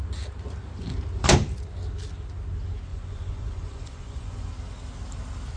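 A single solid slam about one and a half seconds in, fitting a pickup's tailgate being shut, over a steady low rumble.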